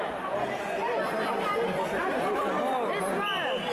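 Crowd chatter in a large hall: many overlapping voices of spectators and coaches talking and calling at once, with a high, steady held tone starting near the end.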